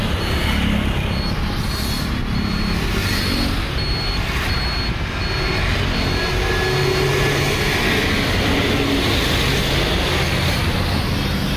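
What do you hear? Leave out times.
Road traffic on a wet road: a steady rumble of engines and tyre hiss from passing cars, vans, motorbikes and auto-rickshaws.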